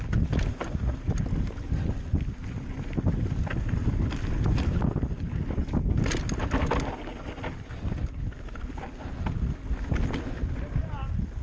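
Mountain bike riding fast down a dirt forest trail: continuous tyre noise over dirt and roots, with frequent knocks and rattles from the bike over bumps, and wind on the microphone.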